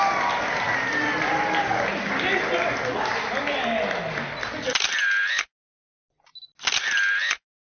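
Many children and adults chattering in a large hall. About five seconds in, the sound cuts out to dead silence, broken by two camera-shutter clicks about a second and a half apart.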